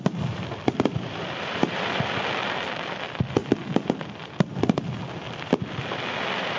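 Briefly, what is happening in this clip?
Starmine fireworks barrage: shells launched and bursting in rapid succession, a dense run of sharp bangs, over crackling that swells and fades in waves several times.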